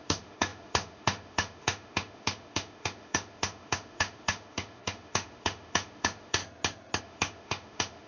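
Hand hammer striking hot steel on an anvil in a fast, even rhythm of about four blows a second, each a sharp metallic hit, with a faint steady tone underneath. The blows are forge-welding white-hot half-inch round stock.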